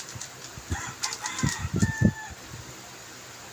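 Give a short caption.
Plastic 3x3 speed cube being handled and turned, irregular low knocks and clacks.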